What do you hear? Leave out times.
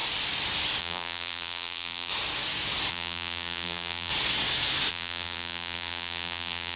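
Compressed-air blow gun hissing steadily as it blows dust off a primed car hood during tack-cloth wiping before painting. The air cuts out for a moment a few times.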